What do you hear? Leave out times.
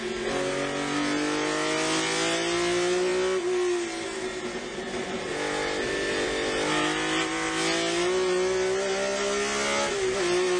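BMW M1 race car's straight-six engine heard from inside the cockpit under hard acceleration.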